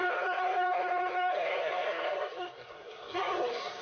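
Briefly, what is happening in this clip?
Steam locomotive's chime whistle blowing.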